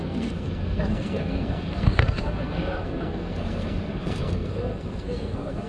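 Wind rumbling on the microphone, under the faint voices of other people talking, with a brief knock about two seconds in.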